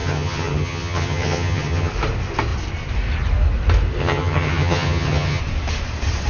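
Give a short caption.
Freight train wagons rolling past, a steady low rumble with wheels clicking over the rail joints.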